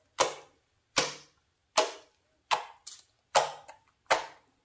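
Fingertips pressing into thick green slime, each press giving a sharp pop that fades quickly. Six pops come at an even pace, about one every 0.8 s.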